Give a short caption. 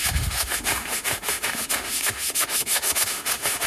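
Stiff-bristled wheel brush scrubbing the wet back of an alloy wheel coated in fallout remover.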